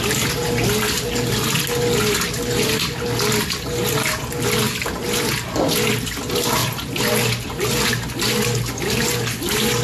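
Brastemp 14 kg top-load washing machine agitating clothes at medium water level: water sloshing and splashing, with the drive motor's whine rising and falling in a steady rhythm, about twice a second, as the agitator swings back and forth.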